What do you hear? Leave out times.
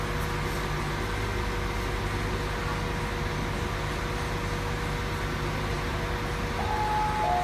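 PESA SA135 diesel railbus pulling away, its engine note and a high whine rising in pitch as it gathers speed.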